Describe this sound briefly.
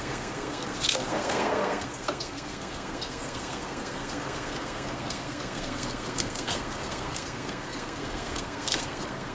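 Steady running water with a low hum beneath it. Scattered light taps of a knife on a plastic cutting board come through as raw yellowtail is sliced.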